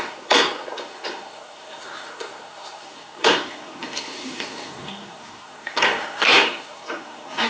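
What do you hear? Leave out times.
Irregular sharp clicks and knocks of 3D-printer frame parts being handled and pressed into place on the Z-axis end of a Prusa i3 kit.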